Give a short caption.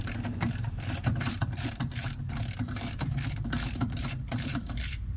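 Socket ratchet wrench clicking rapidly as it backs out the screws holding a washing machine motor's stator coil.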